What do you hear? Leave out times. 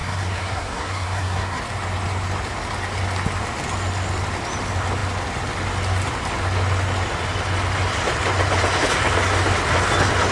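Steam locomotive hauling passenger coaches, growing steadily louder as it approaches.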